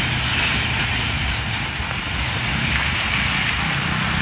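Low, steady rumble of a loaded freight train's boxcars rolling away down the track.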